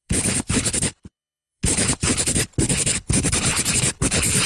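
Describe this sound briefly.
Marker writing.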